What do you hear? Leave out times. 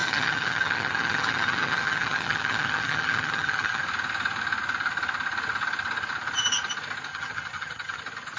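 Tractor diesel engine running steadily.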